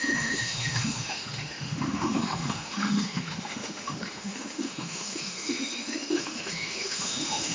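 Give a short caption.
Rain falling steadily on a wet street and pavement, an even hiss.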